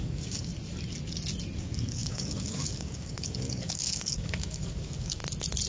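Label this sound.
footsteps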